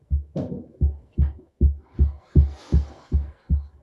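A regular series of low, muffled thumps, about two and a half a second, with a brief rustle near the middle.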